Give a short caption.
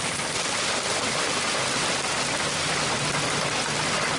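Steady rain falling in a summer thunderstorm, a constant hiss of drops.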